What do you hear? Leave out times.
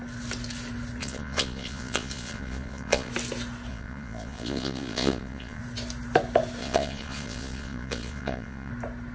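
Steady low hum of room noise.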